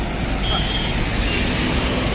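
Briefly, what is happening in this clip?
Car horns honking among a crowd of voices and outdoor noise.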